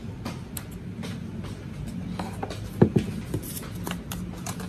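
Small handling sounds of a cleanser bottle: a fingernail scratching and peeling at a sticker label, with light clicks, then a sharper knock about three seconds in as the bottle is set down on a wooden desk. A low steady hum runs underneath.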